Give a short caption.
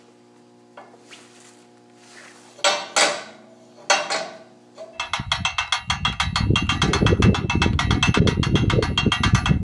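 Hand-cranked ratchet winch on a trebuchet being wound.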